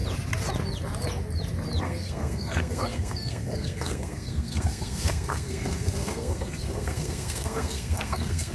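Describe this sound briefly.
Chickens clucking.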